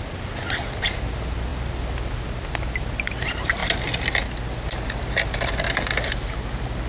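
A fishing lure splashing lightly at the surface as it is reeled in to the kayak's side, with scattered ticks and clicks and one sharp click about four and a half seconds in.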